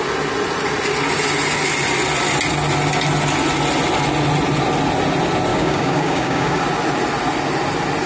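Charcoal briquette machine running: a steady motor hum with mechanical noise, and a couple of short clicks about two and a half seconds in.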